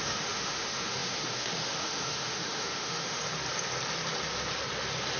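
Spiced tomato masala and whole potol frying in mustard oil in a wok: a steady sizzle, with a single sharp click about one and a half seconds in.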